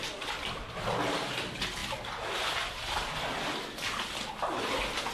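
A person wading through deep water, the water sloshing and splashing in repeated surges with each stride.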